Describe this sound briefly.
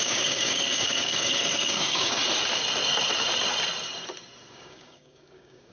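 Whole shelled corn poured from sacks, rattling into a metal deer feeder.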